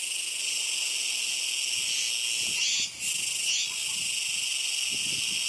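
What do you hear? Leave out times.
A loud chorus of Kuroiwa tsukutsuku cicadas (Meimuna kuroiwae) singing.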